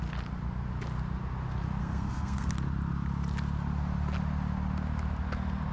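Footsteps crunching on gritty old tarmac, a step about every second, over a steady low rumble of road traffic.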